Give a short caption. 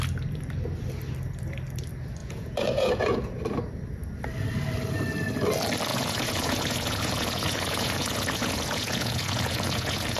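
Creamy pork sauce simmering in a pan and being stirred with a silicone spatula.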